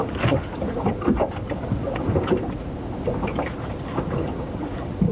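Small waves lapping and slapping irregularly against the hull of a small moored fishing boat, with a low rumble of wind on the microphone.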